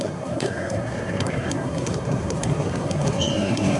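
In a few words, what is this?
horse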